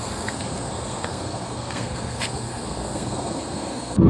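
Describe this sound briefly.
Insects chirring steadily at a high pitch, with a few faint ticks.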